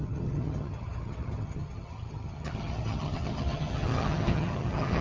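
Diesel tractor engines running; about two and a half seconds in one starts up, and its deep rumble grows louder toward the end.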